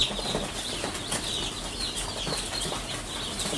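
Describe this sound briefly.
A box of day-old chicks peeping nonstop: many short, high, falling cheeps overlapping one another.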